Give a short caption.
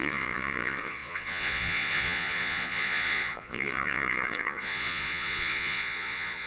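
Scuba diver's regulator breathing heard underwater through a camera housing.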